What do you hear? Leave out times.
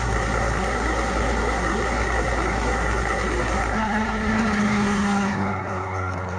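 Motorcycle engine running at road speed with wind rushing past.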